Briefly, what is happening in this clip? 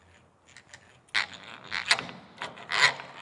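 A hand drill boring a small hole into a hardwood axe handle, with faint clicks.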